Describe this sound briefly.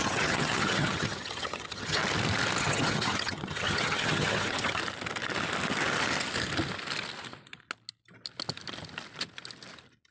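Dry leaves and grass stalks rustling and crackling as hands push through a dense clump of vegetation.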